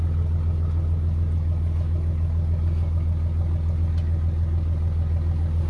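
Fishing boat's engine running steadily: a loud, constant low drone.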